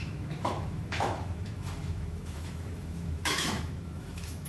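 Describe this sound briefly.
Budgerigars clambering and pecking on a badminton racquet's strings: scattered light clicks and taps.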